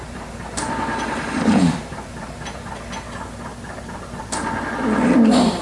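Mechanical ventilator delivering breaths: two breath cycles about four seconds apart, each a rush of air that swells and ends in a short low wavering sound, with faint ticks in between.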